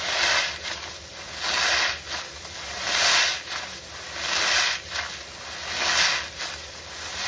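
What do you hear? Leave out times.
Small soap-soaked foam sponges squeezed over and over in gloved hands.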